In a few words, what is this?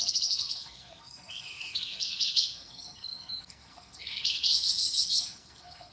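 songbird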